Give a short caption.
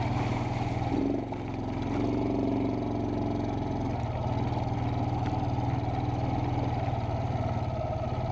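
ATV engine running steadily under a rider on a dirt trail.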